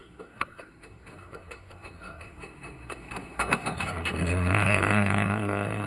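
Rally car at speed on a gravel stage approaching and passing close by. A quickening run of sharp cracks grows louder, then the engine swells to its loudest about four and a half seconds in.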